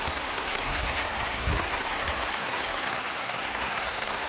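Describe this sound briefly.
Steady rain falling on a pond's surface: a dense, even hiss of drops hitting the water.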